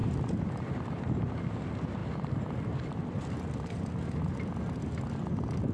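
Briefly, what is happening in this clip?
Steady low rumbling noise of riding a bicycle over rough concrete: wind buffeting the microphone, mixed with tyre noise.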